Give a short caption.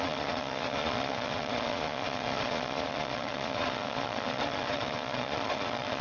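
A vehicle engine idling steadily, an even hum with a constant pitch.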